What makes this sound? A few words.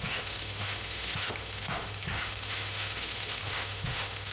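spatula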